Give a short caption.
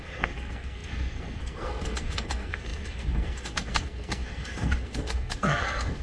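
Movement along a dry dirt trail covered in leaves and pine needles: a steady low rumble on the microphone, with scattered, irregular crunches and clicks from the leaf litter.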